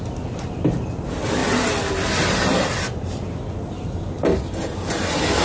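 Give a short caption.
Steel shovel scraping chicken droppings and litter across the coop floor in two long strokes, with three sharp knocks of the blade against the floor.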